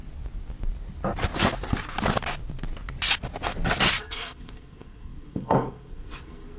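Cardboard packaging and paper inserts rustling and scraping as they are handled. About five seconds in, a Peak Design car mount is set down on a wooden table with a single sharp knock.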